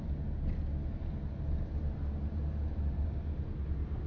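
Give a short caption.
Diesel vehicle driving through a tunnel, heard from inside the cabin: a steady low engine and road rumble.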